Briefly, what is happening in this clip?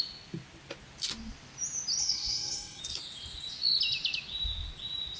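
Small paper cutouts and a thin plastic-coated sheet rustling and crinkling in short bursts as metal tweezers pick up and press them into place, with several sharp tweezer clicks.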